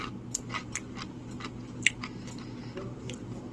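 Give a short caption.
A person chewing a crunchy tortilla chip: faint, irregular crunches, a few of them sharper and louder.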